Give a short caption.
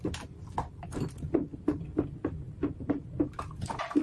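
Dry clay chunks being bitten and chewed: a fast, continuous run of crunches with several louder, sharper cracks among them.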